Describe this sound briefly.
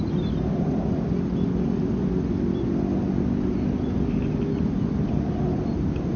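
A steady low engine drone whose pitch wavers slightly, with a few faint high chirps and a couple of light clicks.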